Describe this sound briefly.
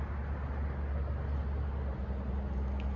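CSX freight train of covered hopper cars rolling past: a steady low rumble.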